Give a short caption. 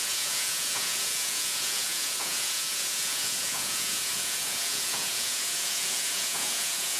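Steam locomotive venting steam with a loud, steady hiss.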